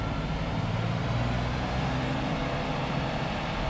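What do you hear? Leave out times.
Car engine running on a chassis dynamometer at a steady speed.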